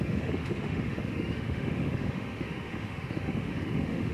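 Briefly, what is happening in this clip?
Low, steady rumble of a semi truck's engine and running noise, heard from inside the cab while the truck moves.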